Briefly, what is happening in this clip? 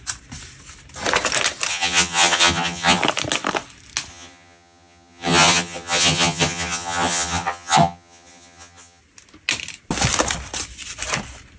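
Hands opening a small cardboard box and handling the paper and plastic-bagged parts inside: irregular bursts of rustling and crinkling with short quiet pauses between, and a few sharp clicks.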